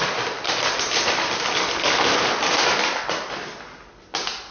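Paper takeout bag crinkling and rustling as it is handled and opened, with a sharp tap about four seconds in.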